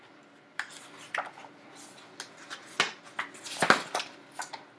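Paper pages of a hardcover picture book being turned and handled: several crisp rustles and flaps, the loudest about four seconds in.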